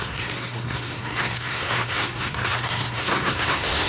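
Paper packaging crinkling and rustling in a run of small irregular clicks as hands open and reach into a packed subscription box.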